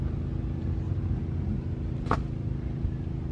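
A steady low motor hum, with one brief sharp squeak about two seconds in.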